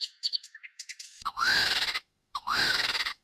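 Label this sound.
birds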